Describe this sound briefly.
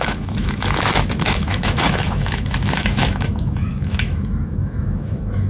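Plastic wrapper of a wafer-cone snack crinkling in bursts as it is handled and torn open by hand, with a couple of quieter pauses.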